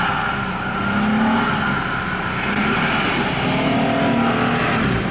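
The Jeep Gladiator Mojave X's V6 engine revving up and down several times as the truck powers through loose sand, with its tyres churning the sand.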